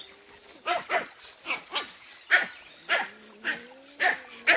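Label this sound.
dog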